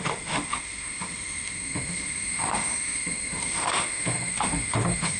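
A hand squelching through thick egg-and-flour batter in a steel bowl, with irregular wet squishes.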